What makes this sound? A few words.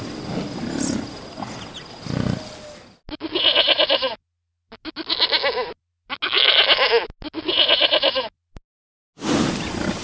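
animal bleat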